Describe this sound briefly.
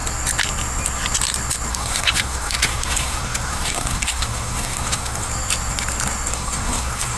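Thin clear plastic wrapping crinkling and crackling as a new piston pin is unwrapped by hand.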